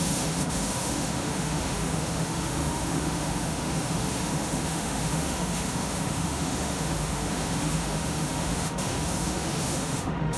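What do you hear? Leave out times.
Compressed-air paint spray gun hissing steadily as paint is laid onto a car's tailgate, over a steady low hum.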